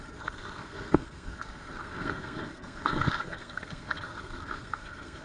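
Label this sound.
fish splashing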